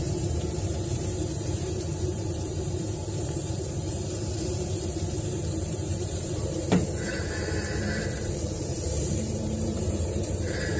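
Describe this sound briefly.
Köfte meatballs and sucuk sausages sizzling on a charcoal grill: a steady hiss over a low kitchen hum.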